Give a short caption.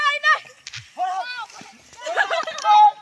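Children shouting and calling out in high voices: several short calls with brief pauses between them.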